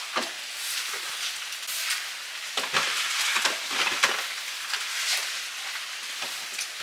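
Steady hiss of light rain, with a few soft knocks and thumps as gear is handled and loaded into a car's hatch.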